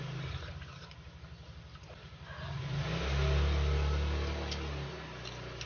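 A vehicle engine running with a low, pulsing hum. It swells louder about three seconds in and eases back a couple of seconds later.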